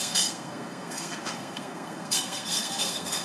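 Knife scraping and sliding between the skin and flesh of a scaly fish fillet on a plastic cutting board, with several short scrapes and metallic clinks over a steady background noise.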